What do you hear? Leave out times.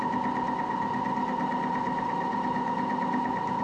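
Moore jig borer running with its spindle-mounted boring head taking a light, slow-feed finishing cut on a radius in steel, a steady high whine that does not change.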